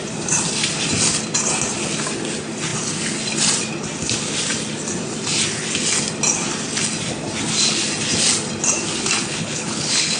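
Hand kneading soft dough in a stainless steel bowl: faint, irregular squishing and light scuffs and knocks of the dough and hand against the metal bowl.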